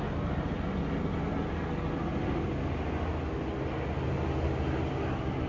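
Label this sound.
engine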